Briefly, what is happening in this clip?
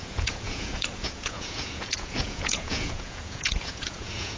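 Eating at close range: chewing.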